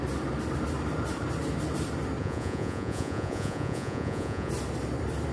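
Passenger train coaches rolling past on the track, with a steady low rumble and repeated sharp wheel clicks over the rails, several a second.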